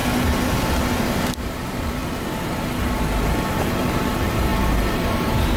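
Car engine idling steadily, with wind rumbling on the microphone; the sound breaks off briefly about one and a half seconds in, then carries on.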